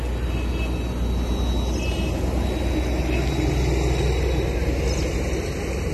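Wind rumbling on the microphone: a steady low rumble with an even hiss of noise over it.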